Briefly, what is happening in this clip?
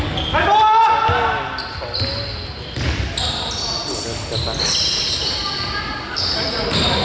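Basketball being bounced on a wooden court, with voices calling out over it, echoing in a large sports hall.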